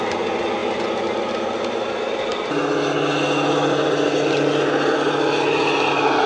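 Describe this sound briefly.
Dapol Class 52 Western model's sound decoder playing diesel-hydraulic engine sound through its small speaker.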